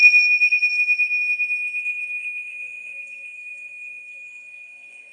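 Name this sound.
tingsha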